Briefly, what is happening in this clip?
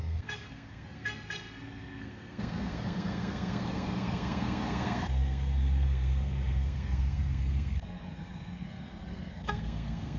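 Heavy diesel trucks, some loaded with sugarcane, running under load, with several short horn toots. The sound changes abruptly several times as one truck clip cuts to the next.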